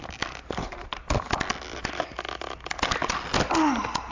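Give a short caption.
Clear plastic blister packaging crackling with many irregular sharp clicks as hands work it open close to the microphone.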